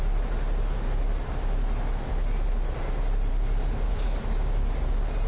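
Alexander Dennis Trident E500 double-decker bus's Cummins ISL8.9 diesel engine idling, heard from on board as a steady low rumble.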